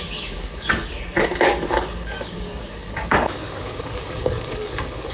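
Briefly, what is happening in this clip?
Wooden spoon stirring grated carrot halwa in an enamel pot, with a faint steady sizzle from the pot. There are a few sharp clinks against the pot.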